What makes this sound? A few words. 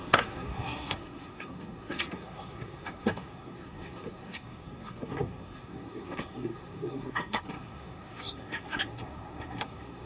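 metal clanking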